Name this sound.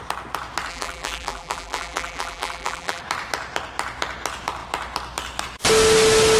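clapping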